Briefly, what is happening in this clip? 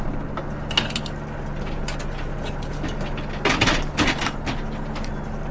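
A fishing boat's machinery hums steadily, with scattered sharp knocks and clatter on deck, about eight of them spread across the stretch.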